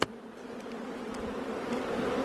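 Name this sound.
honeybees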